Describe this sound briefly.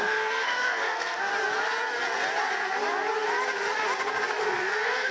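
Several crosscart engines of up to 600 cc racing together, each revving up and down so that their pitches rise, fall and overlap continuously.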